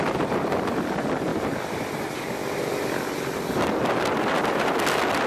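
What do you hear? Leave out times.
Ford float truck's engine and hydraulic system running, heard from inside the cab.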